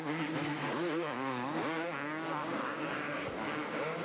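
Several two-stroke motocross bike engines revving hard, their pitch rising and falling over one another as the riders work the throttle around the supercross track.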